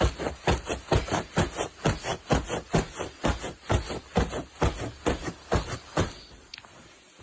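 Shoes trampling on a bed: a quick, even run of thuds, about four a second, that stops about six and a half seconds in.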